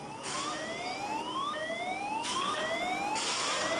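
Compressed-air launch system of the Powder Keg roller coaster readying to launch: a chain of rising whines, each climbing and then dropping back to start again, growing louder. Three bursts of air hissing come with it, the longest and loudest near the end.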